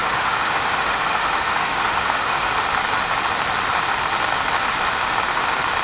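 Two cups of water in a metal pot heated by a burning Esbit solid-fuel tablet, hissing steadily as it nears the boil at about 210°F.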